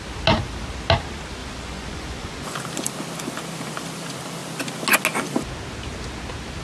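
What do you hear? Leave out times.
A few sharp clicks and knocks of a spoon against a bamboo bowl while eating fried rice, with softer clicks between.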